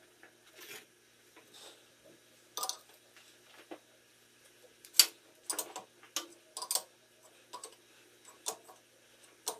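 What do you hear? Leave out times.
Hand ratchet clicking in short runs as it is worked back and forth on a head stud in the engine block, trying to back the stud out.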